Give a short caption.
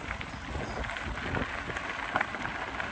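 Bicycle tyres crunching and crackling over loose gravel on an uphill climb, with a steady rumble of wind on the microphone.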